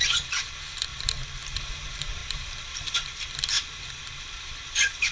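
Rain pattering, with scattered taps on and around the camera, over a steady low rumble.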